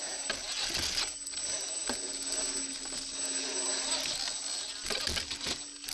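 Onboard sound of a 1/8-scale brushless Redcat rock crawler driving over creek rocks. Its drivetrain whirs with a steady hum that drops out a few times, broken by knocks and clatters of tires and chassis against the rocks. The loudest knock comes about five seconds in.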